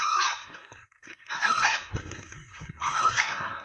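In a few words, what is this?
goose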